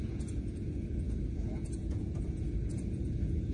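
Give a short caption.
A few knocks and clunks from someone working inside a homemade rocket's metal capsule.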